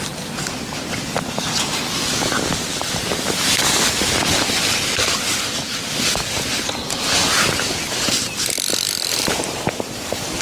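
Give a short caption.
Fishing reel being wound after casting a waggler float, its mechanism ticking with many small clicks.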